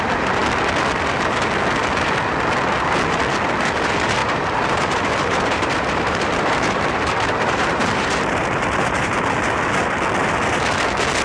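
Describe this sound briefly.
Steady roar of wind and wheel-on-rail running noise from an Indian Railways express coach travelling at about 115–120 km/h, with a train on the parallel track alongside.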